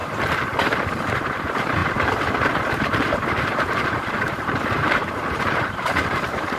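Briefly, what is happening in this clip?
Passenger train running at speed, heard from a coach window: a steady rolling noise of wheels on rail.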